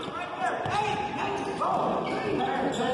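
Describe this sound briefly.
A basketball bouncing on a hardwood gym floor during play, with voices calling out across a large echoing hall.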